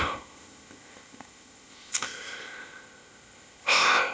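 A man's breaths: one at the start and another near the end, each lasting about half a second, with a short faint breath about two seconds in.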